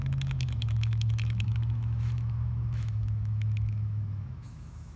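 Spray paint can being shaken, its mixing ball rattling in quick clicks, with a short spray hiss near the end. A steady low hum runs underneath and stops shortly before the hiss.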